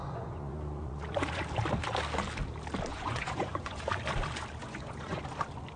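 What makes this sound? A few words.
fish splashing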